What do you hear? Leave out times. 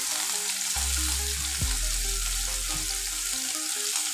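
Chopped onion, ginger-garlic paste and green chillies sizzling in hot oil in a pan: a steady frying hiss.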